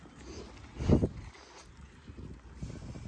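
Wind rumbling on the microphone, with one low thump about half a second in.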